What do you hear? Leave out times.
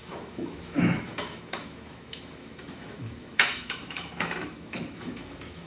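A metal spoon clinking and scraping against a dinner plate several times, with sipping and chewing sounds of a person eating.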